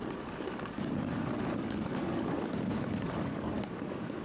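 Fireworks display: aerial shells bursting in a dense run of bangs and crackles over a continuous low rumble. A sharp bang comes about a second in, and the barrage dies down near the end.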